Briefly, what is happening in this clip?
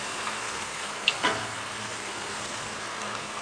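Onion, tomato and spice masala sizzling as it fries in oil in a pressure cooker, stirred with a spatula that knocks against the pot now and then.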